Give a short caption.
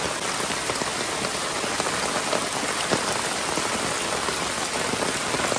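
Heavy rain pouring steadily.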